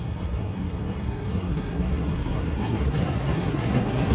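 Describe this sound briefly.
R188 subway train on the elevated 7 line running along the steel viaduct, its wheels and trucks clattering on the rails.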